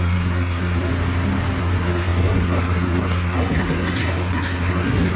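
A steady low hum with a few faint light clicks about two thirds of the way in, from small hand tools being handled on a workbench mat.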